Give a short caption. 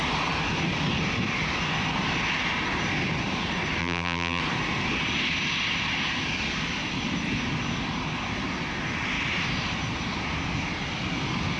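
Boeing 757-200 jet engines at takeoff thrust, heard from behind as the airliner rolls down the runway and climbs away: a steady rumble with a broad hiss over it.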